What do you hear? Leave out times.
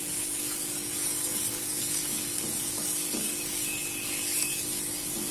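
Shredded cabbage and capsicum sizzling in a little olive oil in a nonstick wok over full heat, a wooden spatula stirring and scraping them through the pan.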